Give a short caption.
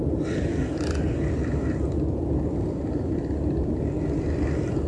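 Spinning reel cranked in three short spells with pauses between, its gears and line giving a fine ticking whir: a stepped jig retrieve. A steady low rumble sits under it and is the loudest sound.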